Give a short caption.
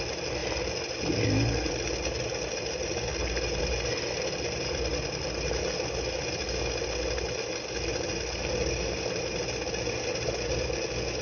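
Water boiling steadily in the base of an electric food steamer, a continuous low bubbling rumble as it steams rice cakes in the tray above.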